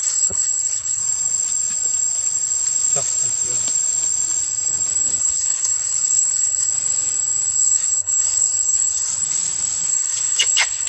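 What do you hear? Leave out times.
A steady, high-pitched insect chorus shrilling without a break.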